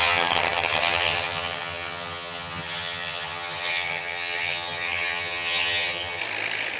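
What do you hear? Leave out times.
Farmall 450 tractor's engine running steadily under load as it plows snow, with a broad hiss of the blade pushing snow over it. It grows louder as the tractor comes up and passes close.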